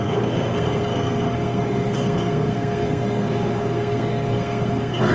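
Haas VF-3 CNC vertical machining center running with a steady hum and whine. About five seconds in there is a short clunk and the whine steps up to a higher pitch.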